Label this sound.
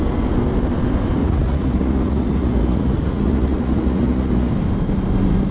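motorcycle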